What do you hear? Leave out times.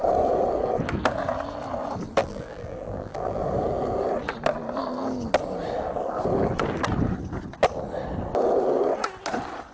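Skateboard wheels rolling on concrete in repeated runs, picked up close by a wireless mic worn by the skater. The rolling is broken by many sharp clacks of the tail popping, the board landing and hitting a concrete ledge during grind and slide attempts.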